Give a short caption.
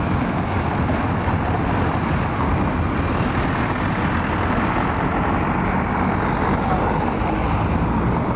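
Steady street traffic noise: a continuous, even hiss and rumble with no single event standing out.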